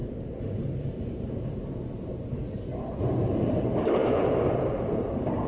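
Racquetball shots ringing in an enclosed court: a sharp crack of the ball off the racquet and walls about three and a half seconds in, with an echo after it, and another hit near the end.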